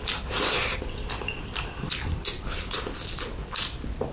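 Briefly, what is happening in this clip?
Eating sounds: chewing a mouthful of chopped chili and rice, with chopsticks clicking against a stoneware bowl and several loud sniffs and breaths between bites.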